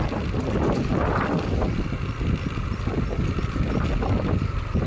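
Wind rumbling on the microphone over a Yamaha Aerox scooter running along a dirt track, with a couple of louder gusts in the first two seconds.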